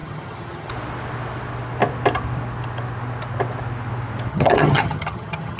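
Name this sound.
electric ratchet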